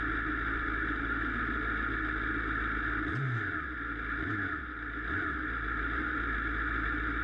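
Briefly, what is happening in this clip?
Radical SR3 RS prototype's four-cylinder engine idling, heard close from the cockpit.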